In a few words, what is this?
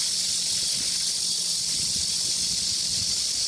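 cicada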